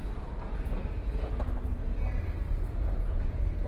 Walking in the station, Exit of the station, A beggar is singing, Binaural recording, Zoom H6+ Soundman OKM II
Jing'an, Shanghai, China, 23 November 2013